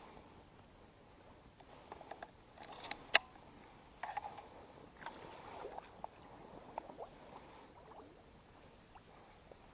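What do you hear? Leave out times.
Small boat being paddled through shallow water among reeds: paddle strokes swishing and dripping, with a few sharp knocks against the boat.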